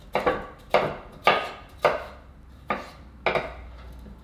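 Chef's knife slicing a yellow bell pepper on a wooden chopping board: about six sharp cuts, each knocking the board, roughly one every half second, stopping about three and a half seconds in.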